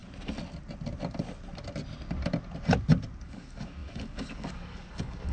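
Small plastic clicks and knocks of a 2004–2008 Acura TSX taillight's wiring plugs and bulb sockets being pushed back into place and the housing handled, with two sharper clicks about two and a half seconds in.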